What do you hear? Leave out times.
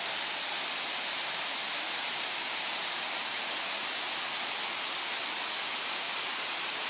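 A waterfall and the white water below it rushing steadily: a dense, unbroken hiss of falling water.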